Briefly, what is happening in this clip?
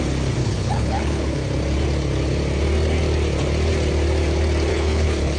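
Quad-bike (ATV) engine running under way.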